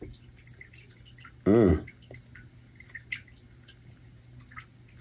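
A man's single short vocal sound about one and a half seconds in, rising then falling in pitch. Around it, faint scattered ticks sit over a low steady hum.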